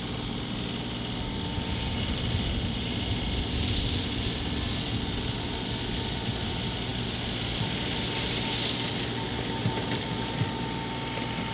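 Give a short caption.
John Deere 2038R compact tractor's three-cylinder diesel engine running steadily while it works gravel with its front loader.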